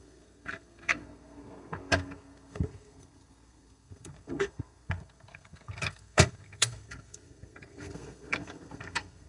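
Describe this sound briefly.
Scattered clicks and taps of a 1/24 scale diecast Nissan Skyline R34 model being handled, its opening hood and doors worked by hand.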